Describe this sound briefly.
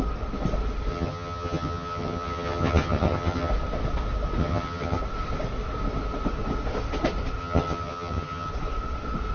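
WCAM-1 electric locomotive's traction motors whining steadily under power as the train gathers speed, the pitch creeping slightly higher. Beneath it are the rumble and irregular clatter of wheels on the rails.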